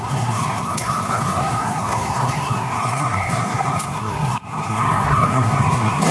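Several sirens wailing at once, their overlapping tones rising and falling. The sound drops out sharply for an instant about four and a half seconds in, then returns.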